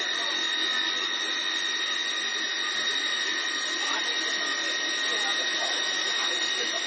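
CNC wood lathe turning a wooden spindle, its motor-driven circular cutter shaving the spinning workpiece: a steady high whine over a continuous rushing cutting noise.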